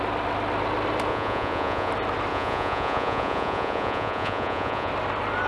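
John Deere tractor's diesel engine running steadily and loudly close by as the tractor creeps forward and its front tyre rolls over and squashes a plastic pickle jar.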